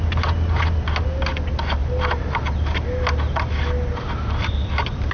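Irregular light clicks and ticks of a Kopfjäger Reaper grip rifle clamp and its knobs being handled on a carbon fiber tripod, about two to three a second, with a few faint short squeaks in between.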